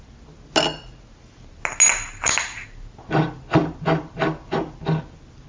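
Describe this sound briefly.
Steel tools and metal parts being handled on a workbench: sharp metallic clicks and clinks.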